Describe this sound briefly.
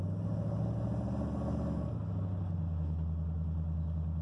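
Dually pickup truck's engine running through its new exhaust (fresh headers and mufflers, no exhaust leaks), under way.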